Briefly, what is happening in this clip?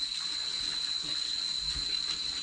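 Water running steadily from a tap into a bathtub.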